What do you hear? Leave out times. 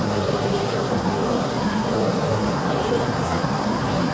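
Outdoor dawn ambience: a steady low hum, with a faint, steady high insect drone and a few faint, scattered bird chirps.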